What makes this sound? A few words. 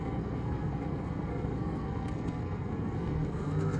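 bus engine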